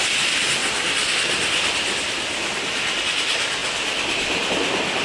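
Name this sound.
steam train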